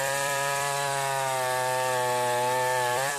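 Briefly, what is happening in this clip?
Stihl 070 two-stroke chainsaw running at full throttle, ripping a log lengthwise.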